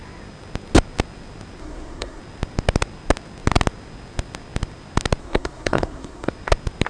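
Steady static hiss from an analog FPV video feed's recorded audio, broken by an irregular run of sharp crackling clicks starting about a second in and stopping just before the end, the loudest near the start.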